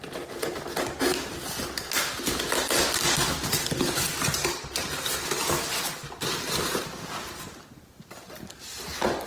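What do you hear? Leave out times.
Cardboard shipping box being opened and unpacked by hand.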